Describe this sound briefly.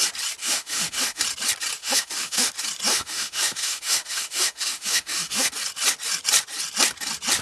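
Bow saw cutting through a fallen log.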